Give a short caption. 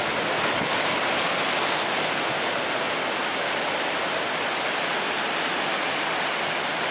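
High surf breaking.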